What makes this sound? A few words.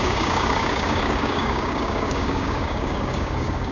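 truck engine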